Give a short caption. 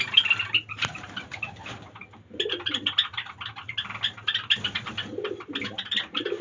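A flock of Java sparrows calling: a steady chatter of many short, high chirps.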